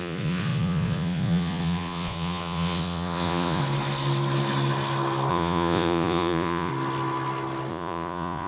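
A steady engine drone with a low hum and a fainter higher whine, growing louder toward the middle and fading a little near the end.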